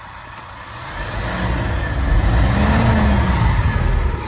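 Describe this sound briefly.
Scania P230 refuse truck's diesel engine heard from the cab.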